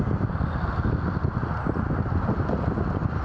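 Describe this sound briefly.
Steady highway traffic noise with wind buffeting the microphone.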